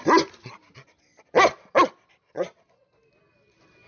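Young Rottweiler barking four times, three loud barks and a weaker fourth, at a Diwali firecracker held out in front of it.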